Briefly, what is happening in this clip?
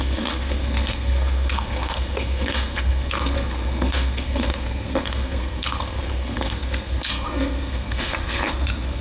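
Close-miked chewing of a mouthful of green papaya salad.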